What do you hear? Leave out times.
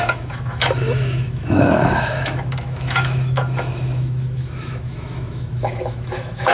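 Small Tecumseh engine of a Craftsman Eager 1 edger being cranked over by its recoil starter with the spark plug out and grounded for a spark test.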